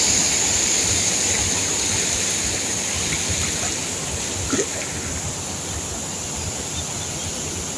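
Water of a full reservoir spilling over a concrete weir, a steady rush that slowly fades.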